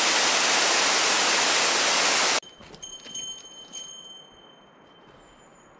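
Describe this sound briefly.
Falling water of Sanbon-daki waterfall.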